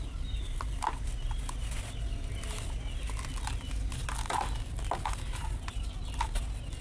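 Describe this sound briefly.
Hands squeezing and crumbling lumps of dry, dusty sand-cement dirt: gritty crunching with many irregular sharp crackles as the clumps break apart and fall.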